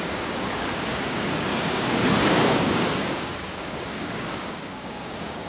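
Sea waves breaking on a rocky shore: a steady wash of surf that swells as one wave breaks about two seconds in, then eases off.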